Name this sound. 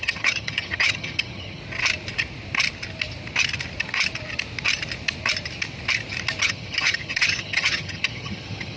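knife on bamboo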